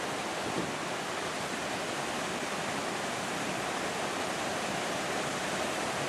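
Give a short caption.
Fountain water spilling in a sheet over a low wall into its basin: a steady rushing splash.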